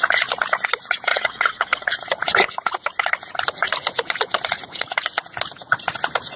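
Air from the balloon of a homemade bottle boat escaping through a straw under the water, sputtering and bubbling in a rapid, irregular run of small pops as it pushes the boat along.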